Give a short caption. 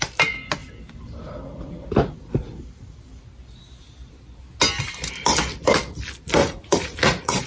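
Baked potatoes and butter being mashed by hand in a stainless steel bowl.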